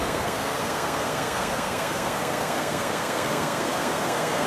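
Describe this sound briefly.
Steady rushing noise of ocean surf and wind on a beach, unbroken and even in level.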